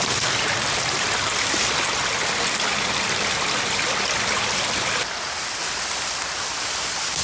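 A small creek flowing: a steady rush and trickle of water. It is a little quieter from about five seconds in, and there is a single short click near the end.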